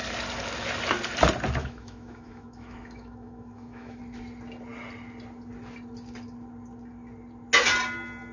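Hot broth poured from a pot through a plastic colander into a stainless steel sink, a steady splashing pour with a knock near its end, stopping about one and a half seconds in. Near the end a single loud metal clang rings briefly.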